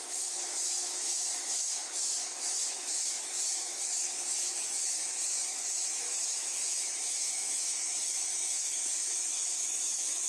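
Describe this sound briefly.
Automatic facial tissue line and case-packing machinery running.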